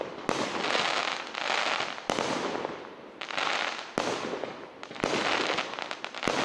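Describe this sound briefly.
Fireworks display.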